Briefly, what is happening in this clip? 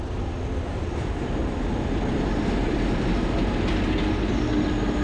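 Kenyan SGR diesel-hauled passenger train pulling into the station alongside the platform.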